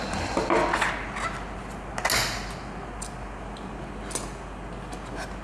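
Hard objects being handled on a tabletop: a quick cluster of clicks and knocks about a second in, one sharper knock a little over two seconds in, and a faint tick later on.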